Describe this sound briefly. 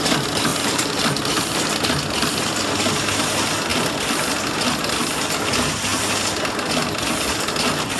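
Horizontal flow wrapping machine running steadily: a continuous mechanical clatter with dense metallic clicking and a low hum that comes and goes.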